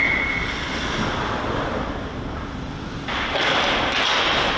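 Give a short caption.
Ice hockey play heard from right behind the goal: skate blades scraping the ice.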